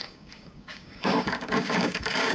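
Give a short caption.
A rubber hydraulic hose with a steel crimped fitting being handled and laid down on a workbench.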